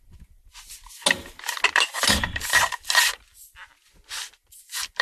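Handling noise from a Neewer NW-088 boom pole being put back together: tube segments and a plastic twist-lock collar rubbing and clicking in irregular short scrapes, busiest between about one and three seconds in, then a few faint ticks.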